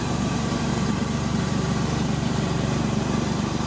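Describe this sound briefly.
Gasoline walk-behind mower engine running steadily under load while cutting overgrown, tall grass.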